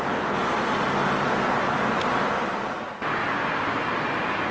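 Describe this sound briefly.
Steady road traffic noise of cars on a busy multi-lane road, heard from a moving car.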